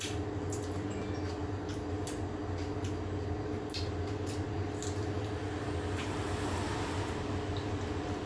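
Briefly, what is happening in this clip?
A steady low mechanical hum throughout, with a few short, sharp clicks scattered over it.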